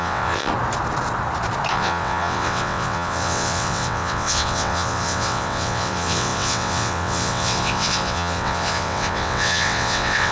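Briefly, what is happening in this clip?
Small brush scrubbing grime on a car engine, quiet scratching and scraping with a few sharp clicks, over a low steady rumble.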